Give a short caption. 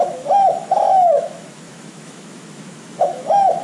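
Spotted dove (tekukur) cooing: a short phrase of a few notes.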